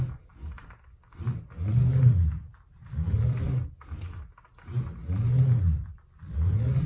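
Ab wheel rolling out and back across a hardwood floor: a rumble with each roll, in repeated swells under a second long, about one every second and a half.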